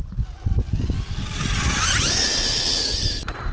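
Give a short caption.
HPI Baja Flux RC buggy's brushless electric motor and drivetrain whining, the pitch rising and falling again and again with the throttle.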